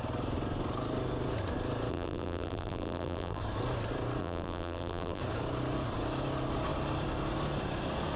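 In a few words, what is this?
motorcycle engine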